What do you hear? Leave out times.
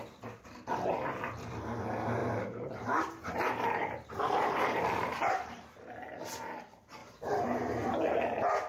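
Two Rottweilers growling and panting hard in repeated rough bursts while one mounts the other.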